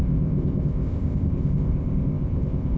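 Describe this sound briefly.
Interior running noise of a JR Hokkaido 789 series 1000 subseries electric train under way, heard inside the passenger cabin of a motor car: a steady low rumble of wheels on rail.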